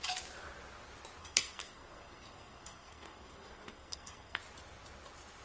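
Cable-tie tails being snipped off with small hand cutters: two sharp snips in the first couple of seconds, then fainter ticks of the tool and the plastic being handled.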